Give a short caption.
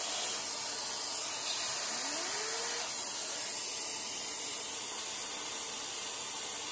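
Vacuum cleaner running steadily, its hose nozzle drawing air and dust through the copper fins of a graphics-card heatsink and over its cooling fan: an even, loud rushing hiss.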